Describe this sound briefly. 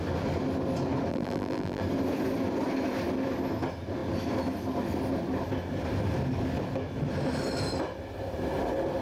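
Passenger train running along the track at speed, heard from inside the rear carriage: steady loud rolling noise with a constant hum and clicks over the rail joints.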